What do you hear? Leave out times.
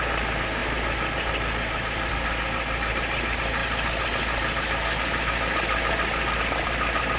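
A car engine running, with a steady rushing noise over it.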